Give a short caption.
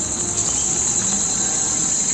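Steady, high-pitched chorus of insects buzzing without a break.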